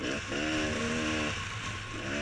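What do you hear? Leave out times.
Beta XTrainer two-stroke dirt bike engine revving up and down as it is ridden.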